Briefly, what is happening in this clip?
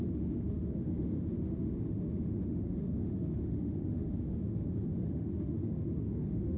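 Boeing 737-800's CFM56 jet engines and the airframe giving a steady low rumble heard inside the passenger cabin as the plane rolls along the ground.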